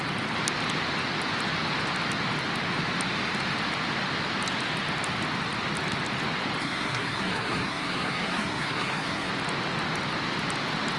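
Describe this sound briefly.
Campfire of split logs burning: frequent sharp crackles and pops over a steady rushing noise.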